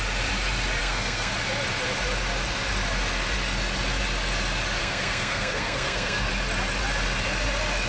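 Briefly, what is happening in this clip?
Engine of a ProCharger-supercharged 1967 Pontiac LeMans idling steadily.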